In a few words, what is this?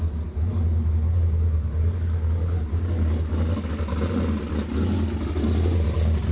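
vehicle engine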